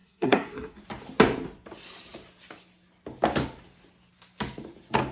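Book-shaped cardboard keepsake boxes knocking and scraping as they are set down into a large cardboard box, about five hollow knocks spread over a few seconds.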